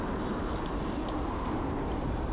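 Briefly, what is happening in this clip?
Steady road traffic noise: car engines and tyre noise with no break.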